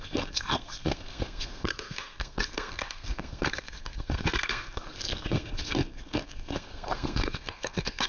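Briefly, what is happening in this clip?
Close-miked eating sounds.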